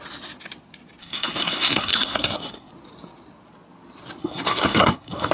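A paper leaflet rustling and crackling as it is handled and unfolded by hand, in two bursts: one about a second in, one around four and a half seconds in.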